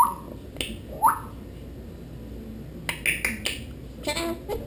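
African grey parrot making sharp clicks and short whistles. Two brief rising whistles come in the first second and a half, and a quick run of clicks follows about three seconds in.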